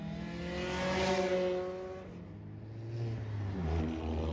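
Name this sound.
car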